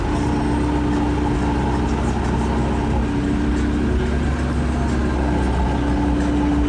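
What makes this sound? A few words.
car engine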